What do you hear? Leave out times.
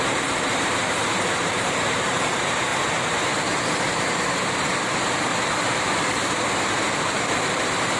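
A steady, unbroken rushing noise at a constant level, with no distinct events in it.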